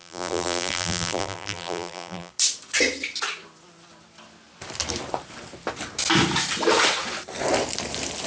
Επαρ.Οδ. Τριαντάρου-Φαλατάδου, Τήνος, Ελλάδα - Debris of old aqueduct
Debris recording at the place of the old aqueduct by the the soundscape team of E.K.P.A. university for for KINONO Tinos Art Gathering.
Recording Equipment: Ζoom Η2Ν